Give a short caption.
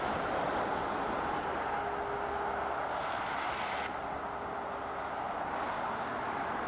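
Motorway traffic passing: lorries and cars with tyre roar and diesel engine noise, swelling and easing as vehicles go by.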